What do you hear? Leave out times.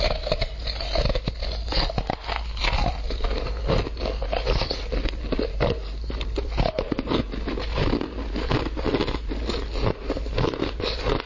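Shaved ice being bitten and chewed: a dense, continuous run of crisp crunches and crackles.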